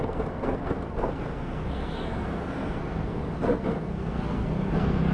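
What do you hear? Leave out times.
Riding a scooter along a street: steady engine, road and traffic noise.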